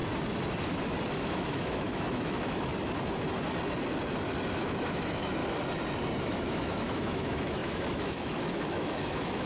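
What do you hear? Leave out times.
Freight train cars rolling past close by: tank cars, gondolas and autoracks, their steel wheels running on the rails with a loud, steady noise that never lets up.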